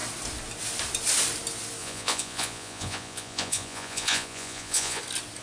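Irregular light clicks and small rattles of a ceiling fan light fixture being hung on thin wire hooks under the fan housing, with one brief louder scrape about a second in.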